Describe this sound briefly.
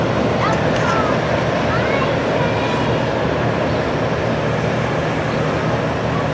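Steady rumble of a freight train's last cars rolling away down the track.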